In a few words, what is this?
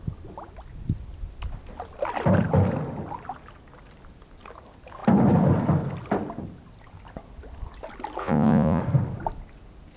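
canoe paddle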